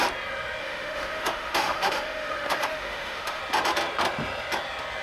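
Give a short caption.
Scattered clicks and knocks.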